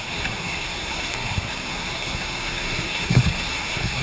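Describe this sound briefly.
Lady Knox Geyser erupting: a steady rush of its water and steam column, broken by several brief low thumps.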